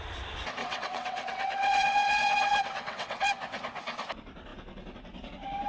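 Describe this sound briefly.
Steam locomotive whistles from several different British steam engines, spliced one after another.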